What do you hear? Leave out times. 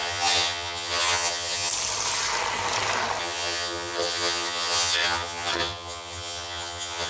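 Spaghetti and sauce sizzling in a hot wok as they are stir-fried with wooden chopsticks.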